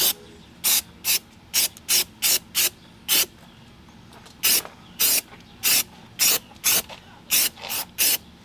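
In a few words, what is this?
aerosol spray can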